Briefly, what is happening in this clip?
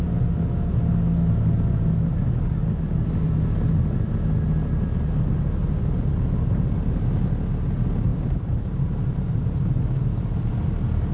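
Side-by-side UTV's engine running steadily at trail speed, with a faint whine that drifts slowly in pitch, tyres rolling over gravel, and a few light ticks.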